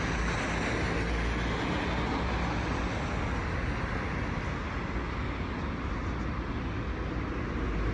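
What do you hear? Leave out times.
Steady city road traffic: passing cars with a constant low rumble.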